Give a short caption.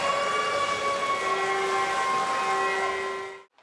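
Hockey arena ambience.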